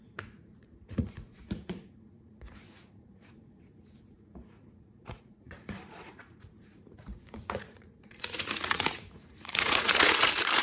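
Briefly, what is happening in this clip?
Clear plastic wrap and protective film being handled, crinkled and peeled off a tablet case, with small taps and rustles in between.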